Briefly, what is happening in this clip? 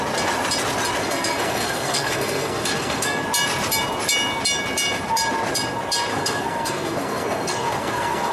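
Miniature 457 mm gauge steam train running, heard from an open passenger car: steady rumble and clatter of the small cars on the rails.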